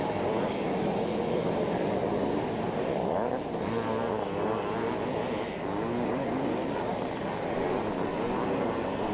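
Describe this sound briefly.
Two-stroke 500cc motocross bikes racing, several engines revving up and down over one another as they accelerate and pass.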